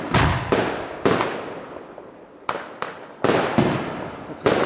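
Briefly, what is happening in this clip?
Aerial firework shells bursting in quick succession: more than a dozen sharp bangs, each trailing off in an echoing tail.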